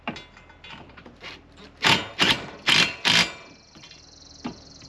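Cordless impact driver running nuts down onto the bolts of a camper jack extension: a few light clicks, then about two seconds in four short hammering bursts in quick succession, and near the end the tool's motor whining steadily.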